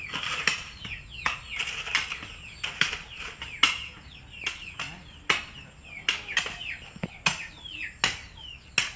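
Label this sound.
shovel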